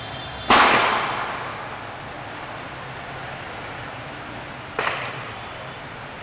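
Two sharp bangs, the first loud with an echoing tail and the second, about four seconds later, shorter and weaker: shots from tear-gas launchers.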